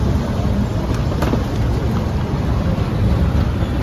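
Busy night-street ambience: a steady low rumble of traffic and crowd noise, with a few faint clicks and clatter.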